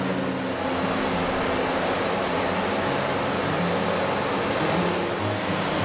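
Oil sizzling and bubbling hard in a large wok as sweet-potato dough balls are dropped in to deep-fry keria. A steady roar from the gas burner under the wok runs beneath it.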